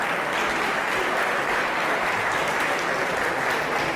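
Audience applauding steadily as a speaker is welcomed to the stage.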